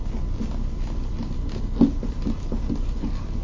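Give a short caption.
Irregular soft knocks, taps and rubbing as a whiteboard is wiped clean by hand, the board bumping now and then.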